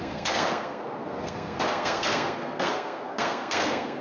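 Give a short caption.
A rapid, irregular string of handgun shots echoing in an indoor shooting range, more than twenty in all, including a revolver firing; the count is too many for one six-shot revolver, so other lanes are firing too.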